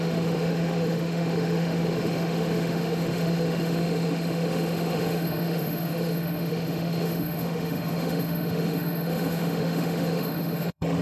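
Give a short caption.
Large lathe running with its chuck turning and flood coolant spraying onto the workpiece: a steady low hum under a constant hiss.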